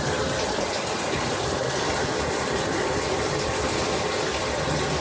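Water running into a bathtub, turned on abruptly and gushing steadily to bathe a dog.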